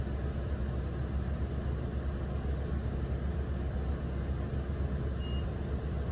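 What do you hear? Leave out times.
Cabin noise aboard a moving 2007 New Flyer D35LFR diesel transit bus: its Cummins ISL engine and road noise make a steady loud rumble.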